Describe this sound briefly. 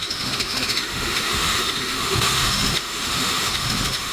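Cordless drill running continuously as it bores a larger hole up through the eave soffit board, with a steady motor whine.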